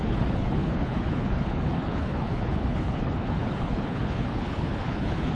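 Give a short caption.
Ocean surf washing onto a beach, a steady rushing noise, mixed with wind noise on the microphone.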